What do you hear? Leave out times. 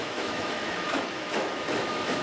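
Bombardier Traxx E186 electric locomotive hauling loaded tank wagons, approaching and passing close by. It gives a steady electric whine and a rising rumble.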